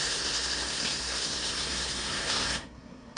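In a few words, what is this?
welder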